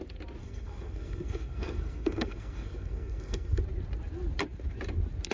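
A flat-pack sugarcane-based biopolymer tree shelter being rolled into a tube by hand, its side tabs slid into slots: scattered clicks and scrapes of the stiff sheet, over a low rumble of wind on the microphone.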